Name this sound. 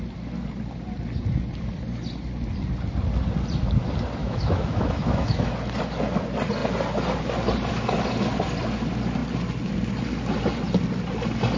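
swimming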